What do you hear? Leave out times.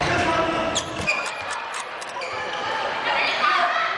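Indoor handball play: a handball thumping on the court, with voices calling out and the echo of a large hall.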